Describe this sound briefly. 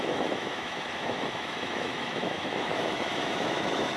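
Diesel engine of a John Deere two-track crawler tractor running steadily under load while pulling a tillage implement.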